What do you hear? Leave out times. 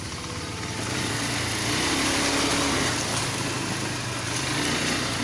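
Quad bike (ATV) engines running and revving through mud, the pitch rising and falling as the riders speed up and slow down.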